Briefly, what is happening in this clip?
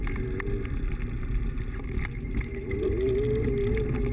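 Xiaomi M365 Pro electric scooter riding.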